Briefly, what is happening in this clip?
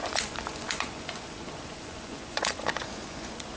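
Cat grooming itself: faint, irregular small clicks of licking.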